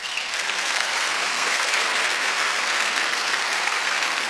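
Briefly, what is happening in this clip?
Large arena audience applauding.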